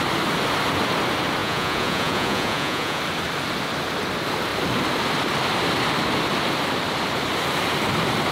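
Gentle surf: small waves breaking and washing over the shallows in a steady, even wash.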